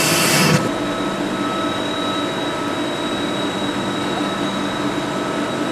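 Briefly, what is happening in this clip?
Heckert HEC 800 horizontal machining centre running behind its closed doors.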